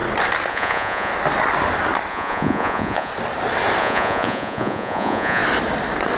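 Ice hockey play: skate blades scraping the ice, with scattered sharp clacks of sticks and puck.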